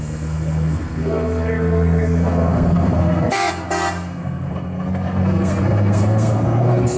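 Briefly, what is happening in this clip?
Car engines running as show cars cruise slowly past.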